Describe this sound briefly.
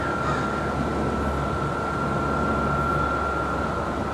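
Steady low hum of vertical-lift railroad bridge machinery with a constant high whine.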